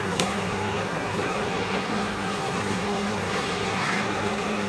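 Induction cooktop running with a steady low electrical hum and cooling-fan noise, with a light click about half a second in and faint soft sounds of steamed vegetables sliding from a steel plate into the pan later on.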